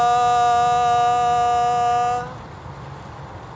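A man's singing voice holds one long, steady final note that stops abruptly about two seconds in, leaving only steady outdoor background noise.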